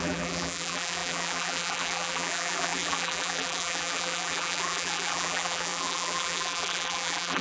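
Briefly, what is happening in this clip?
Industrial sawmill line running: the steady, loud mechanical din of a band saw machine and its conveyor.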